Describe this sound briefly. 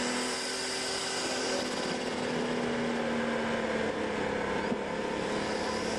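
Nissan R32 Skyline's turbocharged RB20DET straight-six at racing speed, its revs rising and falling through corners and straights.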